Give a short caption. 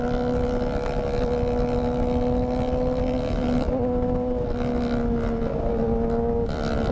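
2019 Yamaha R6 inline-four through an Austin Racing exhaust, running steadily at cruising speed, its pitch rising and dipping slightly with small throttle changes.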